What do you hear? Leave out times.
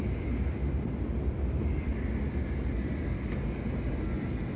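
Steady low rumble of construction-site background noise.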